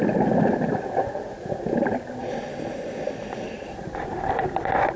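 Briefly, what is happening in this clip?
A scuba diver's exhaled breath bubbling out of the regulator next to an underwater camera, in repeated bursts.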